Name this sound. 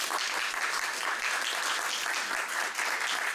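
applause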